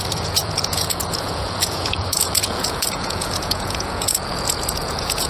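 Handling noise: small scattered clicks and light rattles over a steady low rumble as a freshly caught brown trout is held in the hand.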